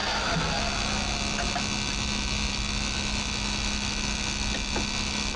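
Steady electrical hum from a bench test rig, with a few faint clicks. A louder hiss fades out during the first second.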